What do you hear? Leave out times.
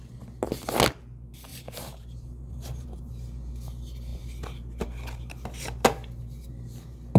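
Clear plastic ear-tip cases and paper cards handled on a wooden table: irregular sharp clicks and taps as the cases are picked up and set down, over a steady low hum.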